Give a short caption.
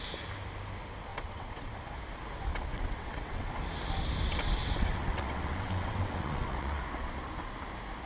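Steady low rumble of wheels rolling over a tarmac path, mixed with wind buffeting the camera's microphone.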